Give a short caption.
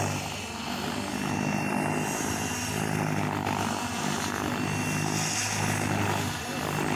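Radio-controlled model helicopter flying, its rotor and drivetrain running steadily.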